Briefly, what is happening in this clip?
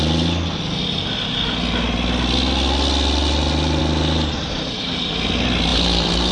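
Heavy truck engine running under load, pulling through gears with a short dip at each change.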